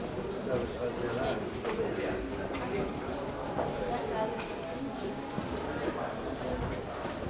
Lübeck airport, check-in hall - waiting line
passengers of three different flights waiting in line for their check-in, talking, moving about their luggage, quieting down their kids.
Lübeck Airport (LBC), Lübeck, Germany, 24 September, 09:28